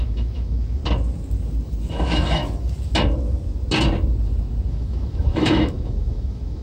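Hinged stainless wire grill basket being turned over on a barbecue grate: several sharp metal knocks and a scrape, the loudest knock about three and a half seconds in, over a low steady rumble.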